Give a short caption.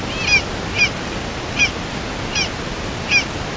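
Goose calling.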